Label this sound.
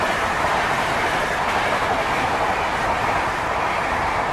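train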